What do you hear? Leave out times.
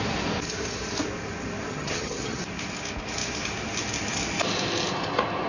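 Electric arc welding on a steel trailer axle: a steady, loud crackling hiss that changes character at several points.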